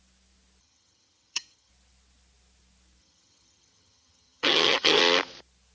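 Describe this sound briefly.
A short click.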